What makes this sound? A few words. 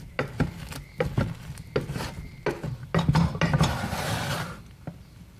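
rice cooker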